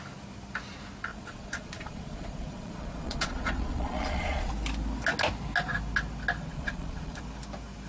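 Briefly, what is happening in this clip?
Scattered small clicks and taps of a socketed 8501 processor chip being pulled and swapped on a Commodore C16 circuit board.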